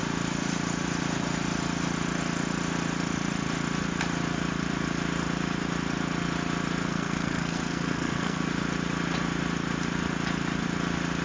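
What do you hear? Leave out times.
A hydraulic excavator's diesel engine runs steadily under load while it loads demolition debris into a dump truck.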